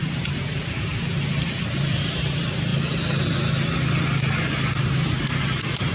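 Steady low rumble of a motor vehicle engine under an even hiss, with a few sharp clicks in the second half.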